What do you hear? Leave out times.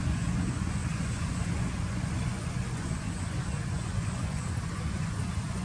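Steady low rumble with a fainter hiss above it, with no distinct events.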